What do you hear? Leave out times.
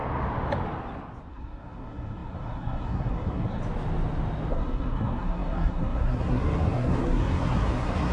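City street traffic noise: cars and trucks going by in a steady rumble.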